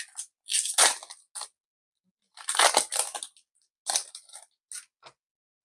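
Foil wrapper of a Digimon card game booster pack crinkling and tearing as it is pulled open by hand, in a few separate bursts of crackle.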